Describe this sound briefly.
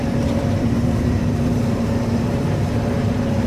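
John Deere 5830 self-propelled forage harvester running steadily under load while chopping corn, heard from inside its cab: a constant drone with a steady hum.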